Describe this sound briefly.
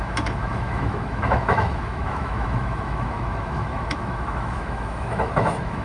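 Kintetsu 1620 series electric train running at speed, heard from inside the passenger car: a steady rumble of wheels and running gear, with scattered sharp clicks of the wheels crossing rail joints.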